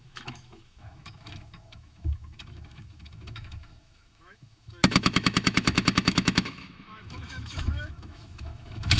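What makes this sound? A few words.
machine gun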